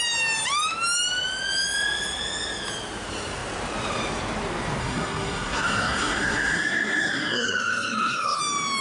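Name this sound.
siren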